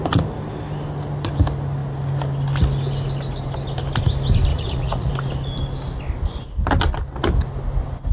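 A deck of tarot cards being shuffled and handled, giving a run of light card clicks and flicks, with a louder cluster of card snaps about six and a half seconds in. A bird sings a rapid repeated trill in the background from about two and a half seconds in, over a steady low hum.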